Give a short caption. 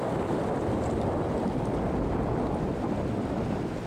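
Steady rushing of the Arkansas River running high over rocky pocket water, with wind buffeting the microphone.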